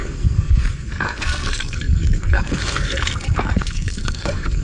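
Scattered knocks, taps and rustling of gear being handled on a small boat's hull and carpeted floor, over a steady low rumble of handling noise.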